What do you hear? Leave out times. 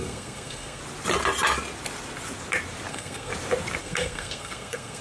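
Metal tools and engine parts clinking and knocking on a worktable as a small air-cooled engine is put back together, with its flywheel fitted onto the crankshaft. Scattered sharp clicks and clanks, a few with a ringing edge.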